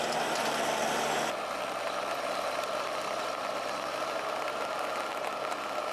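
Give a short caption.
Valmet 840.3 forwarder's diesel engine running steadily.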